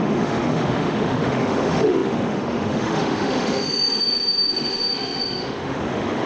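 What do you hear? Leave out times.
Railway tank wagons rolling along the track, their wheels rumbling steadily on the rails.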